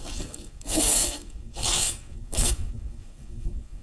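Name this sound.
slurping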